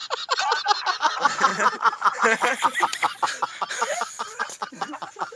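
Men laughing hard, in quick repeated bursts, mixed with excited talking.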